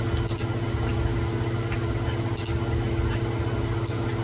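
Computer mouse clicking: a few sharp, separate clicks, some in quick press-and-release pairs, over a steady low electrical hum.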